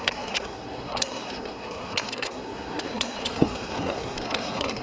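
Rollerskis rolling on an asphalt street: a steady rolling noise with irregular sharp clicks of ski-pole tips and gear on the pavement, one heavier click about three and a half seconds in.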